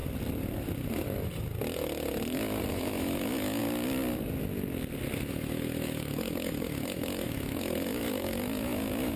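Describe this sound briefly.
Motocross bike engine revving up and down over and over while being ridden hard.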